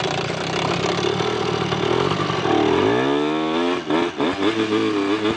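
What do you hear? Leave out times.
Motorcycle engine under load, revving up and dropping back again and again as the laden bike crawls through mud, with some clatter from the machine.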